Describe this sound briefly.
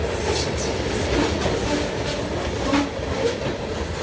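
CSX manifest freight train's cars (covered hoppers, tank cars and gondolas) rolling past at close range: a steady rumble with the clatter of the wheels over the rails.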